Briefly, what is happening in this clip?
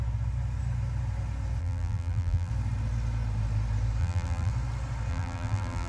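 Small crawler bulldozer's diesel engine running steadily as it pushes soil with its blade, a low, even drone with no break.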